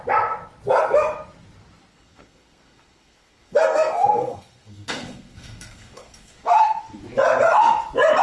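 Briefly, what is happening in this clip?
A dog barking repeatedly in runs: about five barks in quick succession, a short pause, a couple more.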